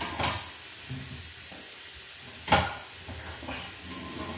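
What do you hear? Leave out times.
Irregular knocks and clicks over a steady hiss as a sewer inspection camera's push cable is fed and worked through the line.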